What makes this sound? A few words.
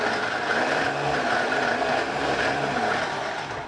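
blender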